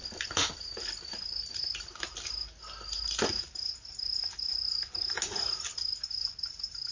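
A cricket chirping steadily at a high pitch, with a few sharp clicks and soft scraping from a knife cutting into a cardboard box. The loudest click comes about half a second in, another about three and a half seconds in.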